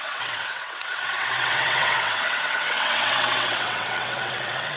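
Off-road vehicle engine running under load, its pitch dipping and rising again about a second in, with a rushing noise that grows louder in the middle and fades near the end.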